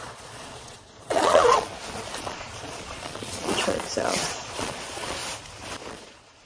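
Zipper on a lightweight jacket being worked, with the rustle of its shiny fabric as the jacket is pulled and settled on the body. A louder burst comes about one and a half seconds in.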